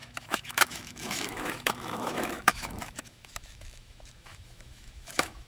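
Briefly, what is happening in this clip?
Skateboard deck and wheels clacking hard on asphalt during a kickflip attempt.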